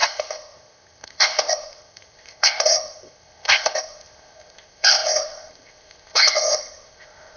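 A plush squeaky toy squeezed and released seven times, about once every second and a quarter, each squeeze giving a pair of short high squeaks.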